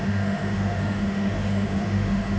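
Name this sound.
room hum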